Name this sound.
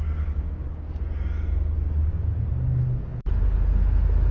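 crow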